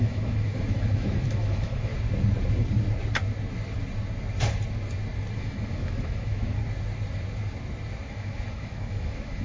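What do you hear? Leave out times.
Low rumble of a passenger train running, heard from inside the compartment.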